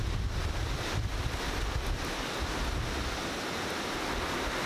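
Heavy hurricane rain and gusting wind, a steady rushing hiss, with the wind buffeting the microphone in an uneven low rumble.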